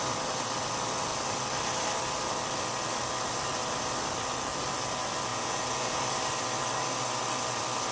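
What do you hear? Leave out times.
1967 Ski-Doo Olympique's 250cc single-cylinder two-stroke engine running on the trail.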